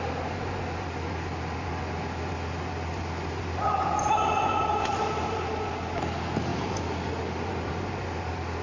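Indoor badminton rally over a steady hum of the hall, with sharp racket strikes on the shuttlecock about four and a half and six and a half seconds in. A louder held tone starts about three and a half seconds in and lasts about two seconds.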